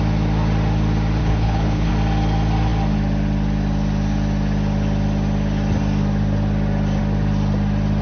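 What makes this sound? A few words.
utility vehicle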